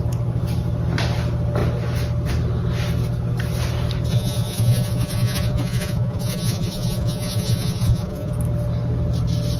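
Paintbrush bristles scratching in a series of short strokes, first on the canvas and then mixing acrylic paint on a palette, over a steady low hum.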